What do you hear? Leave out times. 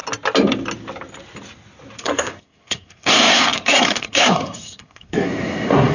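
Hand socket ratchet clicking in runs of quick strokes, mixed with metal clanks and knocks, as hardware on a truck's rear wheel is worked loose.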